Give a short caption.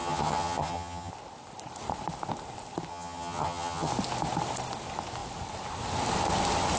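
Steady heavy rain, with sharp taps of single drops hitting close by.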